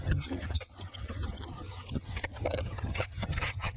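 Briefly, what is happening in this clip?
Hand tools and metal engine parts clinking and knocking as a Harley-Davidson Twin Cam 110 is unbolted and its cylinder head lifted off. Many sharp clicks, with a steady low hum underneath.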